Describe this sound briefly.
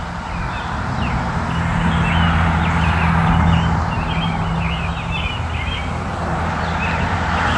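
Birds chirping, many quick short calls, over a steady low hum and background noise.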